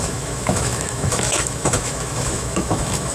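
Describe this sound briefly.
Scattered clicks and scrapes of a screwdriver and side cutters prying at the plastic hub of a PC power-supply cooling fan.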